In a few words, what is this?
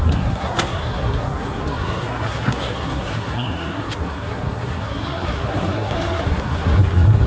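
watering can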